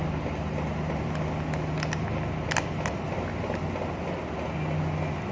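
A steady low mechanical hum, with a sharp tick at the start and a few faint ticks and plastic rustles as thick pancake batter is poured into a plastic piping bag.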